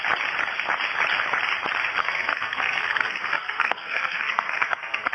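Audience applauding at the close of a talk: many hands clapping in a steady, dense patter.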